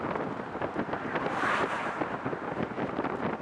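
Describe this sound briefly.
Wind buffeting the microphone and road noise of a moving vehicle, a continuous rushing rumble.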